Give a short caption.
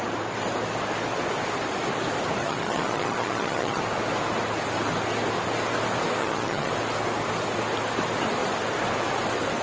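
Steady rushing of muddy floodwater gushing from a concrete culvert pipe into a stream, the flow swollen by the first flood after the dry season.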